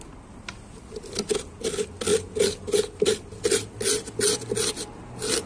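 A metal spoon scraping seeds and pulp from the inside of a halved pumpkin, in repeated rasping strokes about three a second, starting about a second in.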